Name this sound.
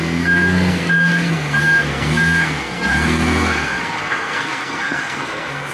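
garbage truck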